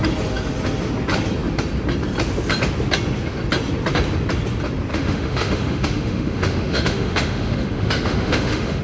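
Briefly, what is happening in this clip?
Freight train cars rolling past: a steady noise of steel wheels on the rails, with frequent irregular clicks and clacks as the wheels cross rail joints.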